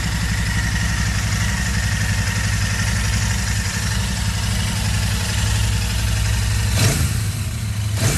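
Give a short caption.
Royal Enfield Super Meteor 650's 648 cc parallel-twin engine idling through its stock exhaust.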